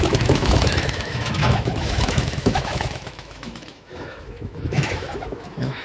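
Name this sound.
pigeon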